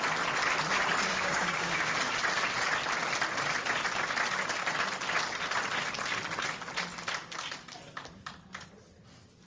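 An audience applauding: steady dense clapping that thins out about seven and a half seconds in to a few scattered claps and then fades.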